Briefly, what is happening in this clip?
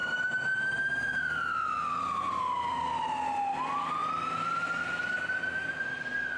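Fire engine's siren sounding a slow wail.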